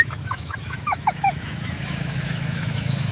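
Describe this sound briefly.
Short, high, falling squeaky animal cries.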